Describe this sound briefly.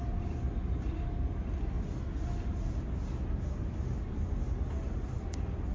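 Steady low rumble of a large passenger ferry's engines and hull, heard from inside the ship.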